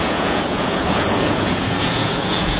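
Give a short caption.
Twin-engine jet airliner flying overhead: a loud, steady rush of jet engine noise.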